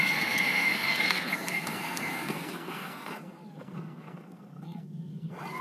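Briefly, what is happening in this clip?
Battery-powered ride-on toy jeep, converted to remote control, driving over asphalt: its electric drive motors and gearboxes whine over the rumble of hard plastic wheels.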